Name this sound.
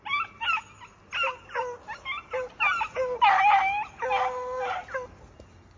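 dog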